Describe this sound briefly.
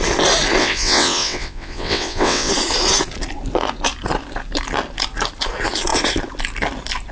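Close-miked eating of braised chicken drumsticks: wet chewing, lip smacking and meat being torn from the bone, with irregular sharp clicks and crunches throughout and a few louder wet smacks.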